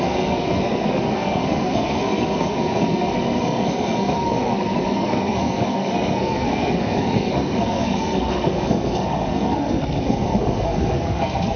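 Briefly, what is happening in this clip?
Berlin S-Bahn class 481 electric train pulling into the station and running past close by.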